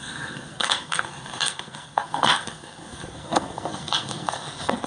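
Pages of a paper picture book being handled and turned: a string of short, papery rustles and flaps, about seven in all, the loudest about halfway through.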